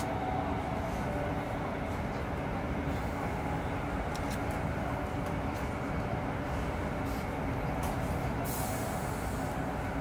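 Steady rumble and rush of a CRH380 high-speed train running at speed, heard inside the passenger car. A few faint ticks and a brief hiss come about eight and a half seconds in.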